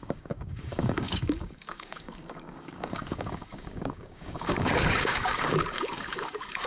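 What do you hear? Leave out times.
Water splashing and sloshing as a bull trout is played and lifted in a landing net beside an inflatable pontoon boat.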